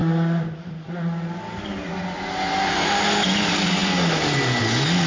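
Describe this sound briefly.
Rally cars, Ford Fiestas among them, powering one after another through a tight tarmac bend, engines revving hard with the pitch rising and falling through gear changes and wheelspin, tyres squealing.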